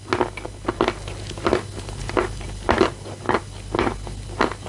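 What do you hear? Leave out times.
Close-miked chewing of a piece of Bashkir edible clay, the 'ryzhik' variety.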